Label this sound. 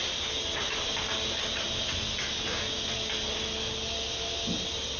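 toy helicopter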